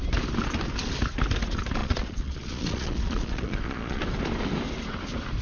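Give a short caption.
Mountain bike (a 2020 Rocky Mountain Instinct BC) riding downhill on a wet trail.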